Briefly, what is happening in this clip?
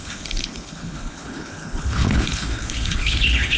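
Birds chirping and calling.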